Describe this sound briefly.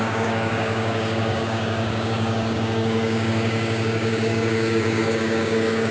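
Electric evaporative air cooler running: a steady motor hum under a rush of fan air.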